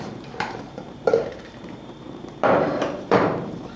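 Aluminium Butterfly Friendly pressure cooker lid being twisted open and taken off, metal on metal: a few light knocks, then two sharp clanks with a short ring, about two and a half and three and a quarter seconds in.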